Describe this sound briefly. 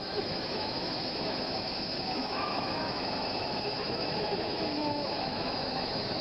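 A video's soundtrack played over a hall's loudspeakers.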